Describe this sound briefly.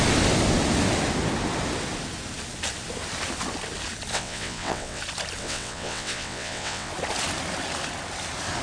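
Small ocean waves breaking and washing up a sandy shore.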